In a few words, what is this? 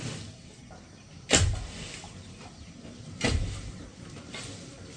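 tool strikes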